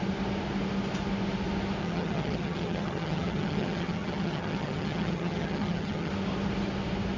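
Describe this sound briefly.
Steady interior noise of a Bombardier Flexity Outlook low-floor streetcar, heard from inside the passenger cabin: a constant low hum over an even rumble, unchanging throughout.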